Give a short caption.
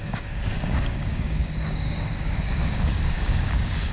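Wind buffeting the microphone over the steady low rumble of a sportfishing boat's engine and the wash of the sea along the hull.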